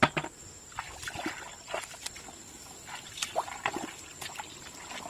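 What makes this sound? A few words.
water splashing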